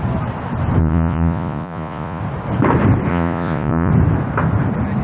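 Sharp rifle reports over a low rumble: one about two and a half seconds in, another a second later, a fainter one after that, and the loudest just at the end.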